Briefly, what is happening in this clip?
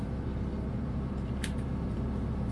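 Spiny lobster shell cracking and clicking a few times as the tail is twisted from the body, over a steady machine hum.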